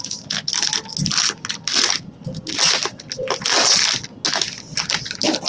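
Foil wrapper of a 2013 Topps baseball card pack being torn open and crinkled as the cards are pulled out, in a run of sharp crackles, loudest about two and a half and three and a half seconds in.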